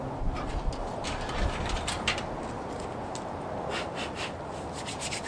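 Scattered light clicks and small handling noises of hands working on parts in a car's engine bay.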